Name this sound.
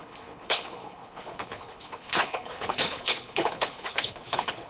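sewer camera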